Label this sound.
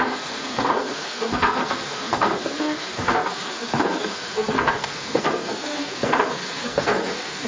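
trip hammer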